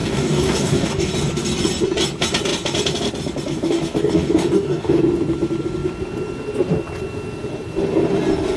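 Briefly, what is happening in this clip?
Izuhakone Railway ED32 electric locomotive moving off and slowly shunting coupled electric train cars. A steady motor hum runs under hiss and squeal from the wheels on the rails, with occasional knocks.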